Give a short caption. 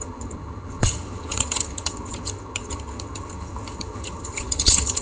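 Thin clear plastic wrapping crinkling and tearing in irregular bursts, with a few sharp clicks, as a jar and its plastic-wrapped scoop are unwrapped.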